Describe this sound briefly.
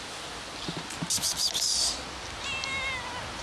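Hungry young stray cats meowing several times, short meows that drop or waver in pitch.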